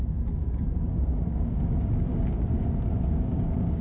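Airliner's landing roll heard from inside the cabin just after touchdown: a loud, steady low rumble of the jet engines and the wheels on the runway, with a faint steady whine above it.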